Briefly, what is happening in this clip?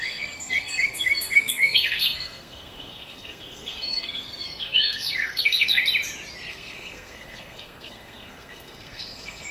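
Birds singing faintly, in three bouts of quick repeated high chirps with short quiet gaps between them.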